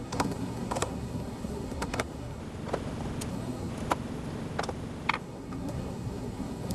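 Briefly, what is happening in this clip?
Small metal parts and a screwdriver clicking and clinking against an aluminum plate, in scattered single clicks, as screws are set and turned by hand.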